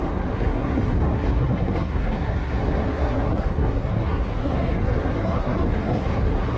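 Mumbai suburban local electric train running at speed, heard from its open doorway: a steady rumble of wheels on rail with a few sharp clicks now and then as the wheels pass over rail joints.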